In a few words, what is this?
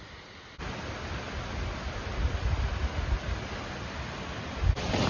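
waterfall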